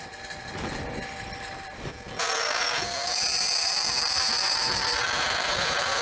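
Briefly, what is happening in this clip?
A wood lathe boring a mesquite duck-call blank with a 5/8-inch spade bit fed from the tailstock.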